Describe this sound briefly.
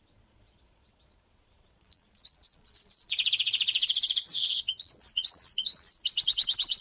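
Goldfinch mule (goldfinch hybrid) singing in three long phrases of fast twittering trills, quick rising and falling whistles and buzzy notes.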